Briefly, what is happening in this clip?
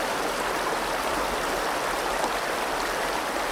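The Virgin River flowing shallow over a cobble bed, a steady rushing of water.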